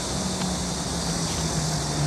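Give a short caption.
Insects chirring in a steady, high, even drone.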